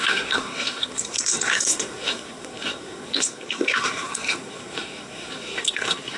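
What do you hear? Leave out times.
A person chewing and biting into Korean fried chicken, with irregular crunches and mouth clicks throughout.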